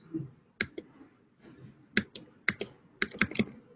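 Typing on a computer keyboard: scattered single key clicks, then a quick run of keystrokes near the end.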